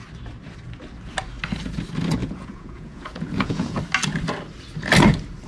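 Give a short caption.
Hand tools and metal parts clicking and knocking irregularly during car repair work.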